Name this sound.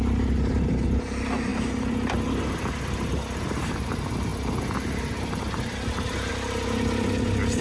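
engine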